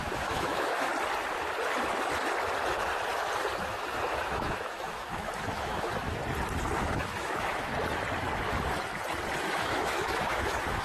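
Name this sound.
waves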